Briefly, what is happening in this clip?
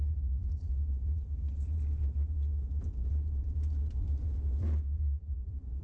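Steady low road and engine rumble inside a moving car's cabin.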